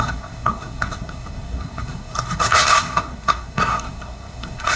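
Garlic cloves being cut up with a blade: a run of small, irregular crunches and clicks, the loudest about halfway through.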